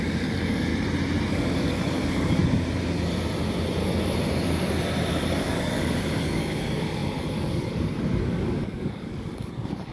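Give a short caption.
Two-car Class 156 diesel multiple unit on the move.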